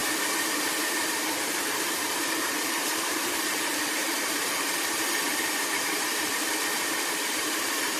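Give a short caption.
Stone bead fine milling machine running: a steady hissing grind of gemstone beads being rounded in its bowl, with a faint steady whine.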